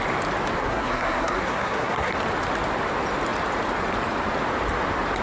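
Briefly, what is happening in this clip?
Steady rushing noise of water.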